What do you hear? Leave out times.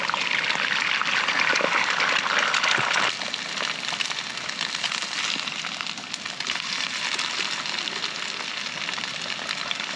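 Egg and diced potatoes frying in a nonstick skillet on a propane camp stove.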